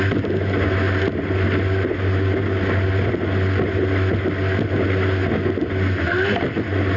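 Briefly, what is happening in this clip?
Outboard engine of a racing powerboat running steadily at full speed, heard from the transom, with rushing spray and wind on the microphone.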